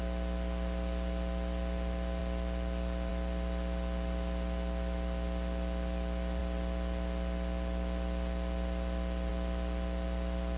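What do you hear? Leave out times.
Steady low electrical mains hum with a faint hiss, unchanging throughout; no cutting or machine sounds stand out.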